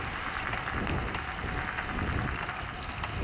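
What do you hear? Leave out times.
Wind noise and road rumble on a bicycle-mounted camera while riding in traffic, with a few sharp clicks.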